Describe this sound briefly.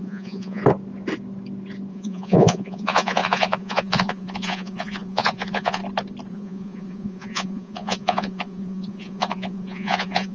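Typing on a computer keyboard in short bursts of rapid keystrokes, with a few single sharper clicks in between, over a faint steady low hum.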